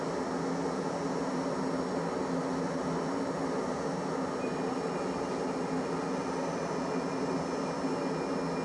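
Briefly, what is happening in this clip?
Stationary South Western Railway electric multiple unit humming steadily at the platform, its onboard equipment running.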